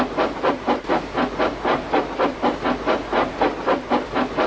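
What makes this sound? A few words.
steam locomotive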